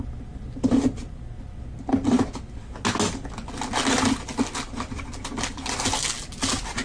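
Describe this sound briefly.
Trading card packs and wrappers crinkling and tearing as they are opened, with repeated short rustles and taps of cards being handled.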